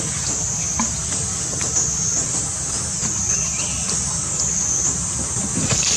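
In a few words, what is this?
insects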